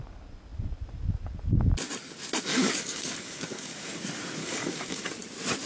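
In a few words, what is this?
wind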